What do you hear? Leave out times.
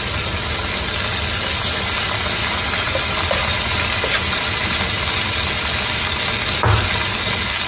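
Beaten egg sizzling in hot sesame oil in a metal wok, being scrambled with a fork.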